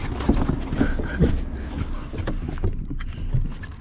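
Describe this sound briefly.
Dogs panting and moving about inside a car's cabin, with scattered knocks and rustles as they shift and are handled.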